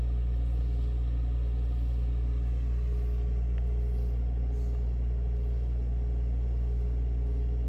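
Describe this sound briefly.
Steady low rumble and hum of a running machine or engine, with faint scattered clicks.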